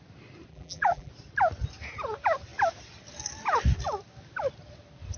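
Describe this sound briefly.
Grey francolin giving a string of short calls, each note sliding quickly down in pitch, about a dozen at uneven intervals.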